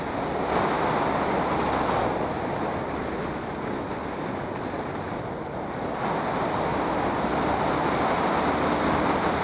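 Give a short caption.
Steady rushing wind noise on the microphone of a camera moving along a road.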